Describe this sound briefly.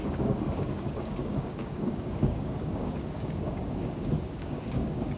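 Thunder rumbling continuously in a long, rolling roll, with rain falling.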